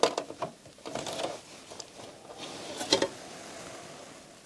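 Small clicks and light metallic rattles from a MiniDisc deck's sheet-metal drive mechanism and its ribbon-cable connectors being handled and fitted into the deck's chassis. There are a few sharp clicks, with the loudest cluster about three seconds in.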